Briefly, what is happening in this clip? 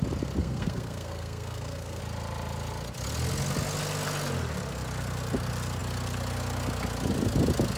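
Datsun FG105 forklift's gas-fuelled engine running as the truck drives and turns, mostly at a steady low engine note.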